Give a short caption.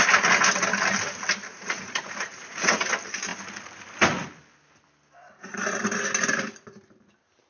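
Split pine kindling sticks clattering into a metal stove bucket as they are loaded by hand.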